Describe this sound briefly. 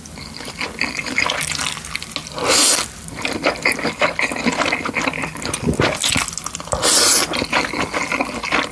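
Close-miked slurping of spicy instant ramen noodles: several loud slurps with chewing and small wet mouth clicks between.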